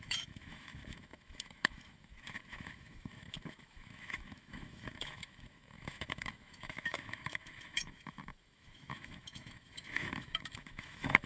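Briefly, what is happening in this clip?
A climber moving over loose volcanic rock: footsteps on scree and rock with irregular clinks and knocks of climbing gear, and rope and clothing rubbing against the camera.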